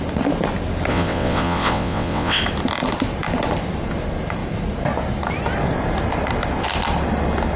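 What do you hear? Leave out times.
Scattered, irregular clicks and light knocks, several in quick clusters, over a faint steady low hum.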